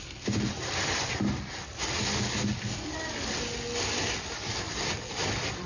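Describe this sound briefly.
Thin plastic grocery bags rustling and crinkling as they are handled and opened.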